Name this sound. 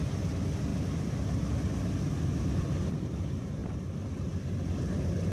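aircraft engine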